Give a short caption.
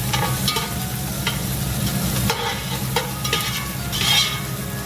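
A metal skimmer clinking, knocking and scraping against cooking pots over a steady sizzling hiss from the stove.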